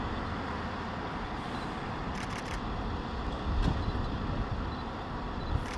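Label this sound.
fire engine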